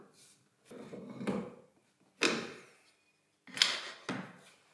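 Bench vise and its magnetic jaw protectors being handled: a knock, a longer sliding scrape about a second in, then a few sharp knocks and metallic clinks as a protector is pulled off the jaw, the brightest clink about four seconds in.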